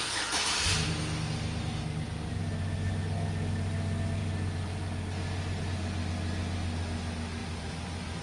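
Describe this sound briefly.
2013 GMC Sierra pickup's engine started by its newly installed remote starter.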